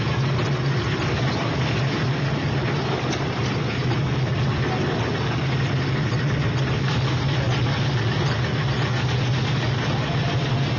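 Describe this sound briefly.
Engine of a small patrol boat running steadily at a constant pitch, heard from on board, under a steady rushing hiss.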